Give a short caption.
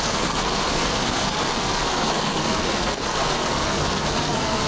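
Heavy rain falling steadily on a car's roof and windshield, heard from inside the cabin, with a low steady hum underneath.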